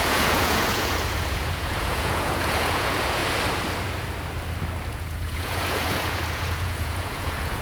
尖山村, Huxi Township - At the beach
At the beach, Sound of the waves
Zoom H2n MS +XY
Husi Township, 204縣道